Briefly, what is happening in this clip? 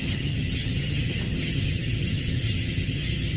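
Evening insect chorus, a steady fast pulsing in the high range, with wind rumbling on the microphone underneath.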